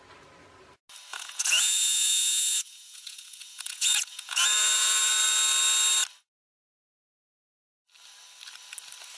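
Black & Decker 18V cordless drill running in two steady high whines, the second longer, with a brief burst between them, as it drills out the seized screw heads of a plastic clockwork motor housing.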